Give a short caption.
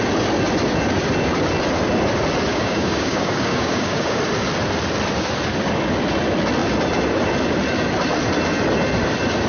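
Freight train of loaded tank cars and covered hoppers rolling past at speed: a steady, loud noise of steel wheels running on the rails, with a faint thin high tone running underneath.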